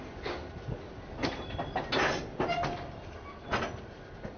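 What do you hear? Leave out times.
Freight train hopper wagons rolling past on the rails: a steady rumble of steel wheels on track, broken by irregular metallic clanks and knocks from the wagons and couplings, with a few brief thin wheel squeals.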